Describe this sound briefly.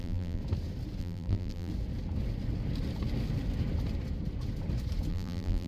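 Strong wind and rain buffeting a vehicle, heard from inside: a steady low rumble with a hiss of rain over it.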